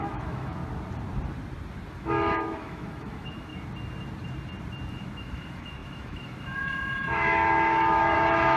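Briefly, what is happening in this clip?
Amtrak GE P42DC diesel locomotive's multi-chime air horn as the train approaches: a long blast, a short toot.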